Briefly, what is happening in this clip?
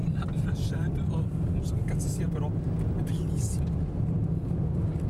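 Steady low rumble of road and wind noise inside a moving car's cabin, with scattered short clicks and rattles.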